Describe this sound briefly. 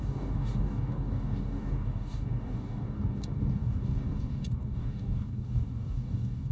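Car cabin noise while driving: a steady low rumble of road and engine.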